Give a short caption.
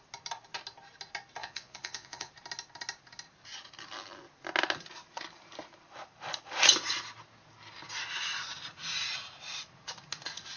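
Fingernails tapping and clicking rapidly on the metal body of a Blue Yeti microphone.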